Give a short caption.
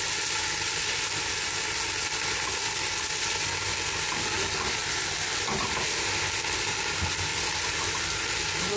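Food sizzling steadily in a hot frying pan, with a few short clicks of a utensil against the pan.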